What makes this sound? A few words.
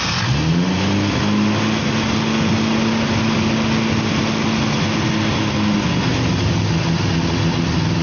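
car engine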